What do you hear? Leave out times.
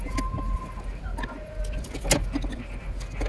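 Scattered metallic clicks and taps of an open-end spanner working the brake pipe fittings and bolts on a car's brake master cylinder.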